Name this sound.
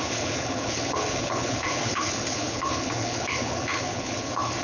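stir-frying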